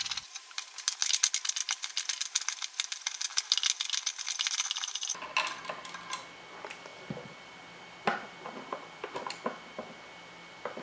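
Flathead screwdriver turning out a wall outlet's metal mounting screws, a rapid faint metallic clicking and scraping. About halfway through it gives way to scattered single clicks and taps as the outlet is worked loose from the electrical box.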